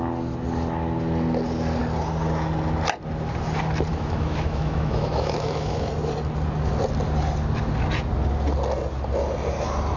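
Self-adhered roofing underlayment scraping and rustling as it is laid and smoothed by hand, over a steady low motor hum. Two sharp clicks, about two and a half seconds in and near the end.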